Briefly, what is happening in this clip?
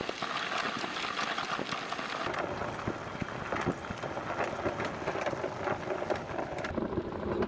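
Sped-up ride noise of a small motorised trolley on narrow-gauge track: a dense, fast rattle of wheels and engine.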